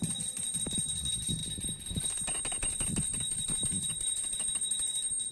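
Small brass pooja hand bell rung rapidly and without a break, as it is during the aarti of a lamp offering, giving a bright, high ringing. The ringing stops suddenly near the end and a brief clatter follows.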